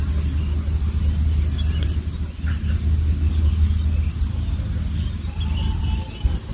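A steady low hum with a few faint bird chirps, and several knocks near the end as a Hitachi circular saw is handled and turned over on the floor.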